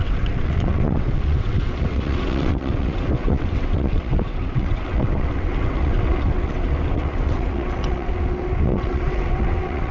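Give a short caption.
Wind buffeting the microphone of a camera riding on a moving bicycle: a steady low rumble, with frequent small knocks and rattles from the bike on the road.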